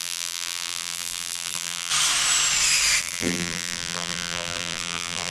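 Handheld power tool used for grinding fiberglass, its whine falling steadily in pitch as it spins down, over a steady hiss. A single low thump about three seconds in, followed by a few light knocks.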